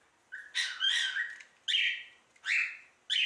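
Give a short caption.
A budgerigar giving short, loud chirps.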